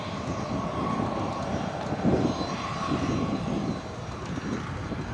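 North American P-51D Mustang's Packard Merlin V-12 engine running steadily at taxi power, propeller turning, as the fighter rolls along the taxiway.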